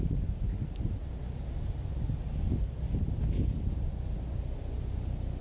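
Wind buffeting the microphone: a steady, uneven low rumble with no other clear sound.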